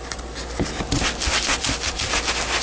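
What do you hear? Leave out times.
Makeup brush scrubbed through foamy cleansing gel over the textured rubber of a Real Techniques Brush Cleansing Palette.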